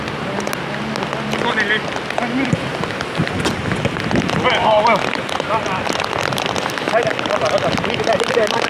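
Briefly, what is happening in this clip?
Five-a-side football on artificial turf: short knocks of the ball being kicked and of running feet over a steady crackling noise.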